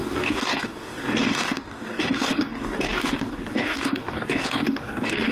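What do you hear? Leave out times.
Plastic spin-mop bucket.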